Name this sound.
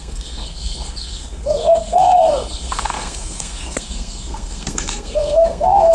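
dove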